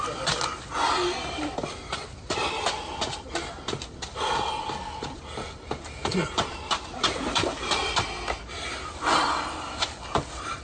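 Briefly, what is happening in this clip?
Indistinct voices that are not clear enough to make out words, with scattered sharp clicks and knocks.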